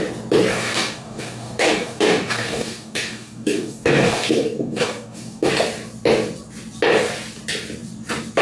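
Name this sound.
mixing bowl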